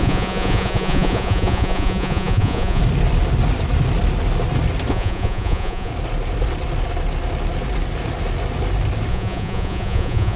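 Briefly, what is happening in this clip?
Heavy rain hitting a car's roof and windscreen, heard from inside the moving car over the steady low rumble of the car on the road.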